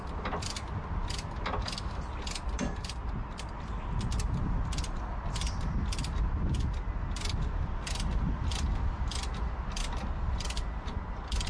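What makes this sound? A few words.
ratchet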